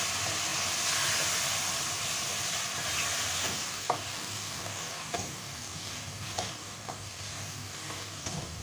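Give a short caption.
Chicken pieces and fresh tomato paste frying in a metal karahi with a steady sizzle while they are stirred with a spatula. Sharp clicks and scrapes come now and then as the spatula strikes the pan. The masala is being bhuna-fried so the raw tomato water cooks off.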